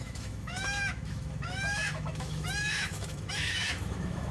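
A live desi (country) chicken squawking loudly in distress while it is held for slaughter, about five times, roughly once a second, each call rising and then falling in pitch.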